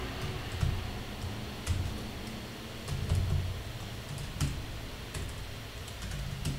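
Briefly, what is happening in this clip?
Typing on a computer keyboard: faint key clicks at an irregular pace, with soft low thuds as the keys are pressed.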